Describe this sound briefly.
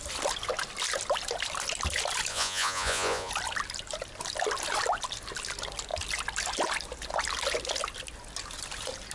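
Water trickling, dripping and sloshing in a plastic basin as fish are washed in it by hand.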